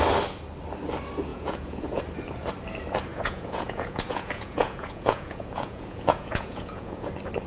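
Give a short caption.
Close-up eating of black-bean-sauce instant noodles.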